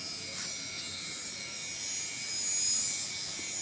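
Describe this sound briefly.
Steady rushing hiss of air with faint whistling tones, from the air-driven vacuum box rig used to leak-test welds.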